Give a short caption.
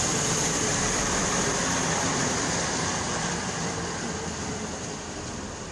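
A passing train.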